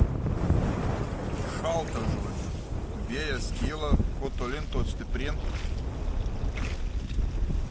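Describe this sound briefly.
Wind buffeting the microphone in a loud, uneven low rumble.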